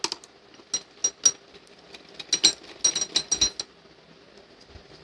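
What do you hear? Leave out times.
A quick, irregular run of small sharp clicks and clinks, some with a faint high ring, as the fabric strip is handled and set in place on a sewing machine.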